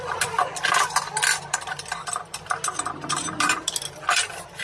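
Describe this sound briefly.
Irregular clinks and scrapes of metal on metal as Holset turbocharger parts are scrubbed and handled in a steel wash basin.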